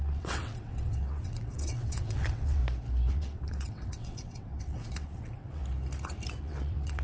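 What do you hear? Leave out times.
Jindo dog chewing and tugging at a large plush fish toy: rustling and scattered clicks, with metallic jingling from its collar, over a steady low rumble on the microphone.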